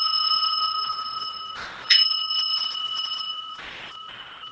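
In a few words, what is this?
singing bowl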